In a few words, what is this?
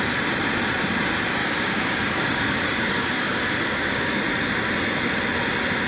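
torch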